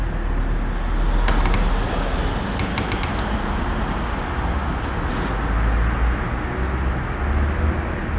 old casino, Glavni Trg, Maribor - room ambience, traffic waves, squeaking windows
listening to waves of traffic around Glavni Trg, various squeaking windows, inside a former casino, 1st floor. The building is used as a Cafe and project space.
(SD702, Audio Technica BP4025)
Maribor, Slovenia